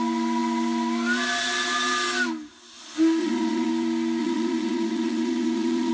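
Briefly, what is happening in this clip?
Steam-blown Clifton Forge C&O railroad shop whistle sounding a loud, low chord in three blasts.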